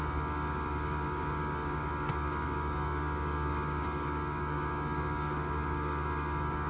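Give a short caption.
Steady airliner cabin drone inside an Airbus A321: the hum of its CFM engines and rushing air, with several steady whining tones over a deep low rumble, unchanging throughout. A few faint ticks sound over it.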